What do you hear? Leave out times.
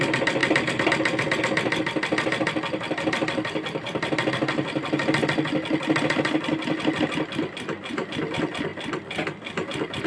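Domestic straight-stitch sewing machine running, the needle stitching steadily through layered blouse fabric to put in the permanent seam of a patch.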